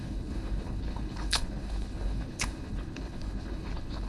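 A person chewing food close to the microphone, with a few sharp wet mouth smacks, the clearest about one and a half and two and a half seconds in.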